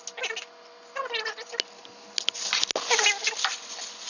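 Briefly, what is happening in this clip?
Sped-up time-lapse audio: short, high-pitched, chipmunk-like chattering bursts over a steady hum.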